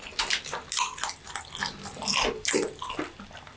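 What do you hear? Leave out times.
A person chewing food with wet, smacking mouth sounds: irregular squelching clicks that continue without a break.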